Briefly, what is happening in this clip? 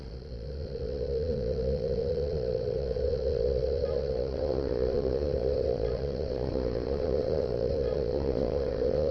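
A floor cushion with a child sitting on it, pushed round and round on a wooden floor, making a steady rubbing whir.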